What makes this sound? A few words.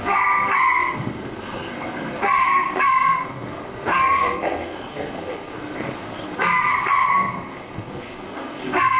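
dog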